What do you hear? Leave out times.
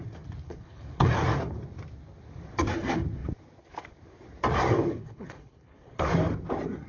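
Wet cow manure being scraped and shovelled off a livestock trailer's floor with long-handled hand tools.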